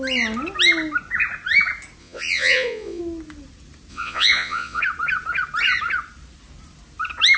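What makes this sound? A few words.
cockatiel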